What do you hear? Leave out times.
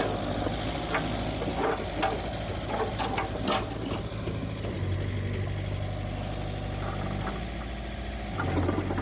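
Mitsubishi MM35 mini excavator running steadily while its arm and bucket work and it tracks over dirt, with occasional clanks and knocks.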